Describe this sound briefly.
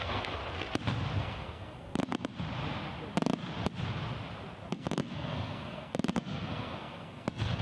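Aerial fireworks shells bursting in quick succession.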